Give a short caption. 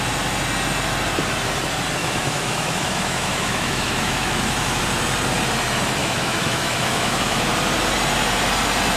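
Mercedes-Benz Unimog U 4023's four-cylinder diesel engine running as the truck crawls over rough gravel toward a ledge, growing steadily louder as it draws near.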